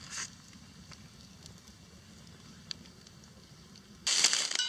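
A faint low rumble, then a loud crunching, rustling noise about four seconds in, lasting about a second, and another near the end.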